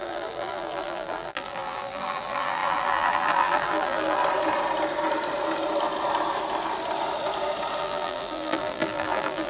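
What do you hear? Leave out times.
Bachmann 009 Mainline Hunslet model locomotive running light engine on DC.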